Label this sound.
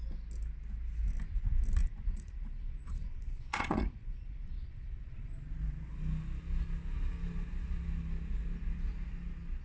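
hand tools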